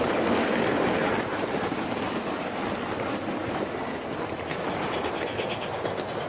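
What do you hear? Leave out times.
Gauge 3 live-steam model of an LMS Duchess locomotive, 'City of London', running with a train of coaches on garden railway track.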